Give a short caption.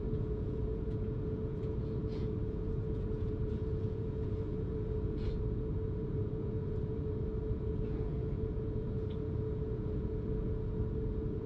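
Electric suburban train running steadily between stations, heard from inside the carriage: a constant low rumble with a steady hum, and a few faint clicks.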